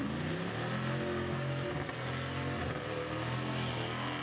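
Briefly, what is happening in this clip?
A mud truck's engine revving hard at full throttle as it drives through a mud bog pit.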